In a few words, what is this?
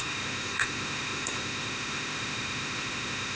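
computer click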